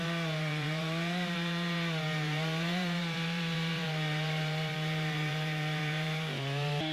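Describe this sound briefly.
Two-stroke chainsaw running at high revs while bucking a felled log. Its pitch repeatedly sags and recovers as the chain bites into the wood and is eased off.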